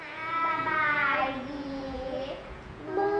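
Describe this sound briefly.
Young girls' voices singing a long drawn-out note that slides down in pitch.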